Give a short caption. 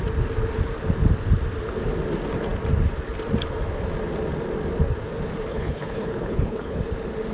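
Wind buffeting a GoPro Hero 7 Black's microphone while riding, in uneven low gusts, over a steady hum and road hiss.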